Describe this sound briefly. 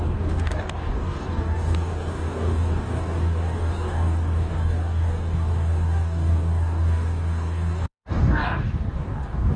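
Wind on an action camera's microphone and the rolling rumble of mountain-bike tyres on an asphalt path.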